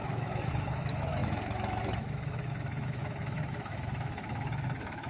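Massey Ferguson 241 tractor's diesel engine running steadily under load as the tractor drives through thick mud on cage wheels.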